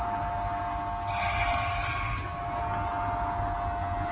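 Corded electric hair clippers buzzing steadily as they shave hair off a head, with a brief hiss in the middle.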